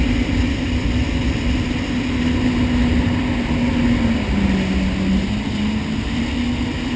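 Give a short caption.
Jet ski engine running steadily at speed over the rush of water.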